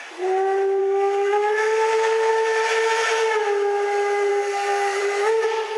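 Train horn sounded in one long blast of about six seconds: a loud, steady chord that starts suddenly, shifts slightly in pitch twice along the way, then dies away.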